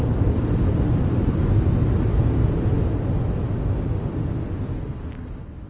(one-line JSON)
{"title": "ratingen west - tennishalle", "description": "lüfung und schallresonanzen ein einer aufblasbaren tennishalle\nsoundmap nrw:\nsocial ambiences/ listen to the people - in & outdoor nearfield recordings", "latitude": "51.29", "longitude": "6.81", "altitude": "41", "timezone": "GMT+1"}